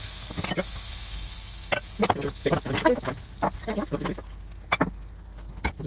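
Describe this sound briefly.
Pancake batter sizzling in a hot frying pan.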